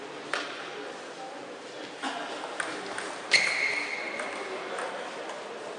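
Table tennis rally: the celluloid ball clicking sharply off bats and table, about six hits at an uneven pace. The loudest hit, a little past the middle, leaves a short ringing ping.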